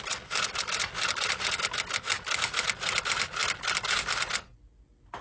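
A rapid, uneven run of sharp clicks, about eight to ten a second, that stops abruptly about four and a half seconds in; one faint click follows near the end.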